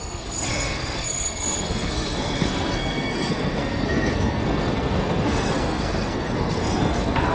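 Subway train running on the tracks with squealing wheels. The loud, steady rumble builds about half a second in.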